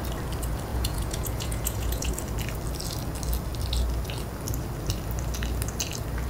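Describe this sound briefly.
A Pomeranian chewing a piece of raw cabbage leaf: faint, irregular crisp crunches and clicks of the leaf being bitten and chewed.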